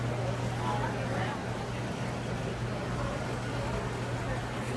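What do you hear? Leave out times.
Indistinct chatter of a crowd of people, with voices coming and going, over a steady low hum.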